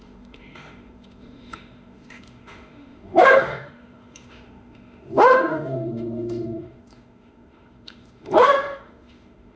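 A dog barks three times, loud and short, a few seconds apart; the second bark trails off into a lower, drawn-out call. Between the barks there are faint slurps and fork clicks from noodle eating.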